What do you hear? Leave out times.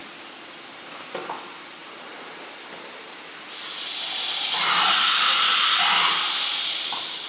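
CNC router's pneumatic automatic tool change.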